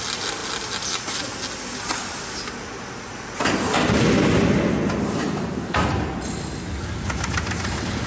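Bubble-wrap slitting machine running with a steady mechanical noise. About three and a half seconds in, a much louder rushing noise starts suddenly, a sharp knock comes about two and a half seconds later, and the noise then slowly eases off.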